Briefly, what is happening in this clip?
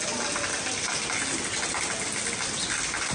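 Steady rain falling into standing water and onto trees: a continuous even hiss made of many fine drop taps.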